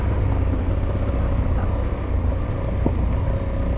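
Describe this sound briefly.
Honda Africa Twin's parallel-twin engine running steadily under way on a dirt track, with other motorcycles close by.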